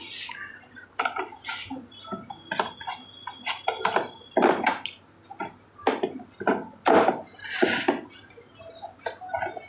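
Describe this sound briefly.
Hard plastic parts of a baby high chair knocking and clicking as they are handled and fitted together, in a string of separate knocks.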